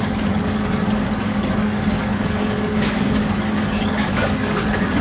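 Brick-making plant machinery running steadily, a constant hum over a dense mechanical din, with a few sharp clicks in the second half.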